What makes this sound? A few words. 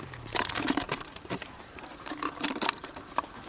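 rustling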